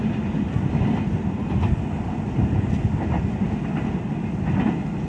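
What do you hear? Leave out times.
Train running on the track: a steady rumble with a few scattered clacks of wheels over rail joints.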